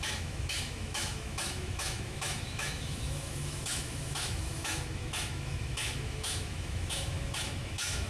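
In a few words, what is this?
machine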